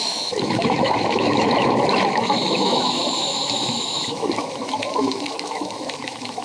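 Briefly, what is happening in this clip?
Scuba diver breathing underwater through a regulator.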